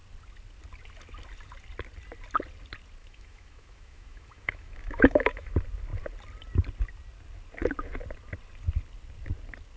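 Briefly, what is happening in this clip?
Sea water sloshing and splashing against a waterproof action camera housing held at the surface, with a steady low rumble and many scattered sharp splashes and knocks.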